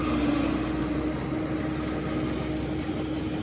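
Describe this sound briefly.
Engine-driven forage chopper-blowers running steadily, cutting green fodder stalks and blowing the chopped silage out through their spouts.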